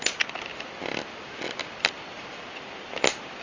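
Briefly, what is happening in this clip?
Scattered sharp clicks and taps over a quiet background.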